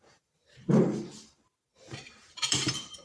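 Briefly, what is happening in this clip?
Metal spoon and fork clinking and scraping against a ceramic plate while eating, a few separate clinks spread out, one with a brief ring.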